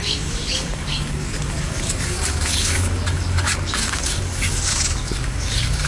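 Kittens' paws and claws scratching and scrabbling on cardboard: an irregular run of small, sharp scratches and ticks over a low steady hum.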